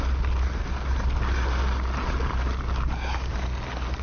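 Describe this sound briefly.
Steady low rumble with a rushing noise, like wind on the microphone, and a few light ticks.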